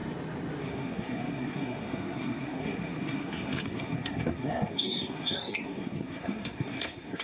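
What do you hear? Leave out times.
A steady low rumble inside a van cab.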